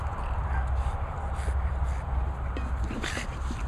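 A dog scuffling with a large ball in grass: a few brief rustles and scuffs, the clearest about one and a half and three seconds in, over a steady low rumble on the microphone.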